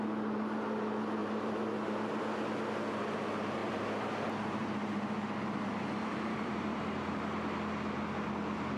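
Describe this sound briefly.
Truck engines running steadily, the sound changing abruptly at two cuts.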